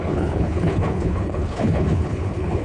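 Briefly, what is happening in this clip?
Enoden electric train running on its track, heard from the front of the car: steady running noise with wheels clicking over rail joints in pairs.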